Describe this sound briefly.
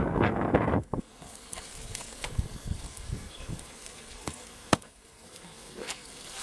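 Honeybees buzzing around an opened hive with a steady hum.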